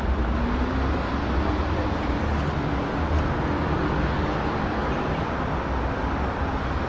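Steady city street ambience: traffic rumble with a faint low engine hum. It drops abruptly to quieter street noise near the end.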